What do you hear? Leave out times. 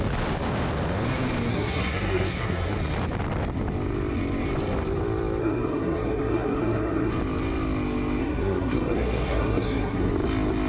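Suzuki PE250's two-stroke single-cylinder engine ridden hard, revving up and down through the gears, its pitch rising and falling again and again.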